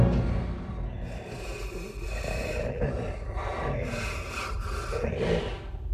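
Heavy breathing through a full-face helmet's mouth grille, a run of slow breaths in and out: the wearer is short of air inside the helmet.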